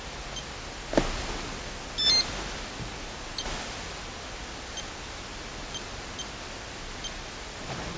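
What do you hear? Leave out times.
Graupner MC-20 HoTT radio transmitter giving short, high key beeps as its touch pads are pressed and scrolled through the menus. They come in scattered single beeps.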